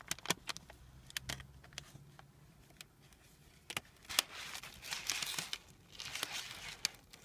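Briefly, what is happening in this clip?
Paper food bag crinkling and rustling as it is handled and opened.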